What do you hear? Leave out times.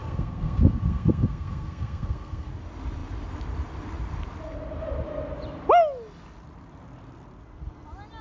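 Rolling and wind noise from a camera moving along with a bicycle on a paved path.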